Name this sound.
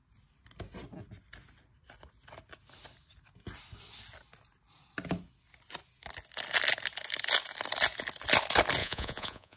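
card pack wrapper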